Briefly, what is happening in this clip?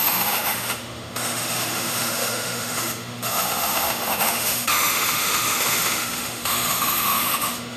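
Benchtop bandsaw running with a steady motor hum while its blade cuts through wood, the cutting noise swelling and easing several times as the pieces are fed through.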